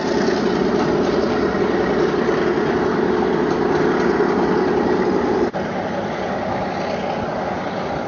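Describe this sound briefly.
Diesel-hauled heritage passenger train running.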